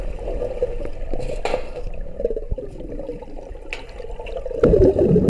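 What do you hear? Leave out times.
Underwater pool ambience heard through an action camera's waterproof housing.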